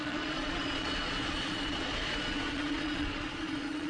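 An El Al jet airliner's engines running on the apron: a steady roar with a steady hum and a high whine over it, easing off slightly near the end.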